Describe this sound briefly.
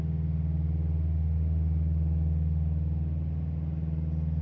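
Small propeller airplane's engine and propeller droning steadily in cruise, heard inside the cockpit.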